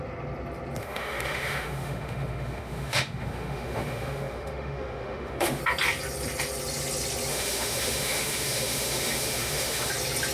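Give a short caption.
Train-car toilet flushing: a click.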